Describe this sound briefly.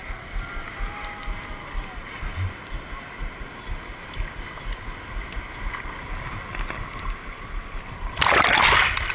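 Sea water sloshing and lapping right at a camera held at the surface.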